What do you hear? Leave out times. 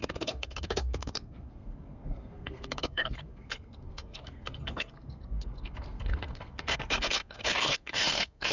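Metal tools and sockets clinking, rattling and scraping as they are handled, in uneven bursts.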